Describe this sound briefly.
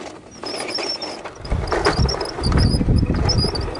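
Plastic toy carrier truck rolling along, its wheels squeaking in a high wavering tone over a scraping rolling noise.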